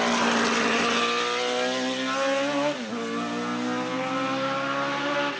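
Cosworth DFV 3.0-litre V8 of a Tyrrell P34 six-wheeled Formula 1 car accelerating away, its pitch climbing steadily. The pitch dips briefly where it shifts up, about two and a half seconds in and again near the end, and the sound slowly fades as the car pulls away.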